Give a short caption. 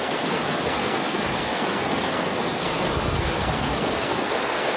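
Muddy water rushing through a breach in a beaver dam and down a ditch, a steady rushing noise.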